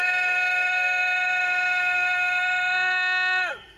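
One long, loud horn blast on a single steady note, about four seconds, sagging in pitch as it cuts off near the end.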